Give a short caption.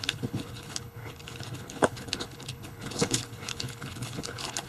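Tissue foil (kitchen foil laminated with tissue paper) being folded and creased by hand: faint, irregular crinkles, small taps and rubbing as the stiff sheet is pressed flat against the table.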